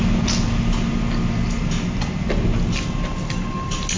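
Eating by hand: scattered wet mouth clicks and smacks from chewing rice and curry, with fingers working rice on a steel plate, over a steady low hum.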